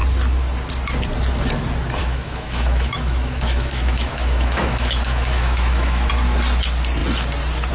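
Close-up eating sounds: chewing and lip smacks, with many short clicks of wooden chopsticks against a plate, over a steady low hum.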